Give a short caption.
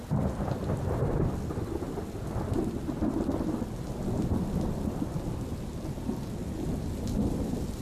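Thunderstorm: thunder rumbling again and again over steady rain.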